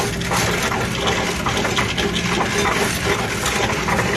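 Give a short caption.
Coins clattering continuously through a Coinstar coin-counting kiosk as it counts them: a steady, dense jingling of metal coins.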